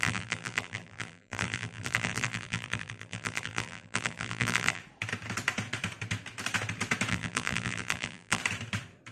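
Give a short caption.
Fast touch-typing at about 86 words a minute on a full-size external computer keyboard: a dense, continuous clatter of key clicks broken by brief pauses.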